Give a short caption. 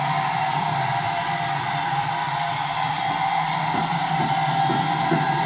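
Small robot car's electric gear motors running with a steady whir as it drives.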